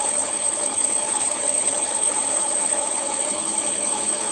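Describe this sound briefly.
Milling machine spindle running a gear cutter, cutting gear teeth at half depth in a gear blank, with a steady high whine.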